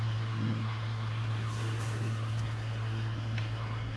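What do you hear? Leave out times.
Engine of heavy tree-clearing equipment running steadily: an even low hum at a constant level.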